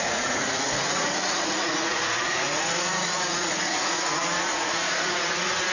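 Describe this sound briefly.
Racing kart engines buzzing around the circuit, their pitch climbing again and again as karts accelerate through the bends, over a constant rushing noise.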